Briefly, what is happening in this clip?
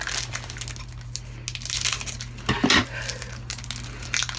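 Foil Pokémon trading card booster pack wrapper crinkling and tearing as it is opened by hand, in scattered crackles.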